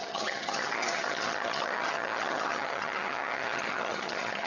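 Spectators in a hall applauding. The clapping swells about a second in and eases near the end.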